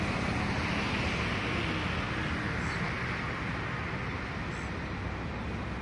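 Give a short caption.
Road traffic going by: cars, motorcycles and heavier vehicles passing.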